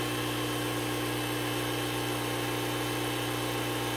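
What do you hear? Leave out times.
Parkside PKA 20-LI-A1 cordless inflator/compressor inflating a car tyre through its hose.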